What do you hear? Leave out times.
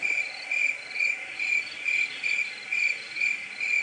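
A cricket chirping in a steady, evenly spaced rhythm, high-pitched.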